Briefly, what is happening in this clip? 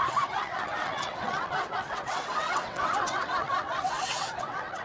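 Canned laughter.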